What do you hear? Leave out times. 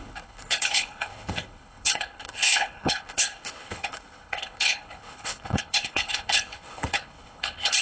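Irregular sharp metallic clicks and clinks of a hex key and small steel parts knocking against the aluminium crankcase of a Yamaha XS650 engine as a bolt is worked out by hand.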